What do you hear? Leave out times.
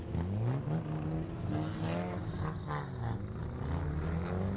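Engines of several old wreck-race cars revving hard as they race on a dirt track. Their pitches overlap and keep rising and falling as the cars accelerate and ease off through the turns.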